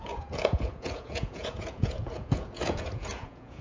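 A mezzaluna rocking knife chopping hard, fresh marshmallow root on a wooden cutting board: a quick, uneven run of knocks, about four a second.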